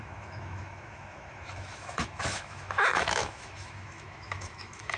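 Plastic Blu-ray case snapping open with one sharp click, followed by about half a second of plastic rustling and scraping as the case is swung open, then a few light clicks of fingers on the case and disc.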